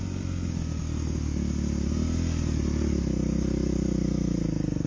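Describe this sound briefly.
Dirt bike engine running under varying throttle while being ridden off-road.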